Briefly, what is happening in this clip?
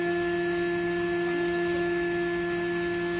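Electric air pump running steadily, inflating a vinyl inflatable pool, with an even motor hum.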